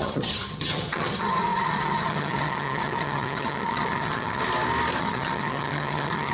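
A few knocks and clicks, then about a second and a half in a stand mixer's motor starts and runs steadily with a hum and a high whine, its flat beater working minced fish into a paste.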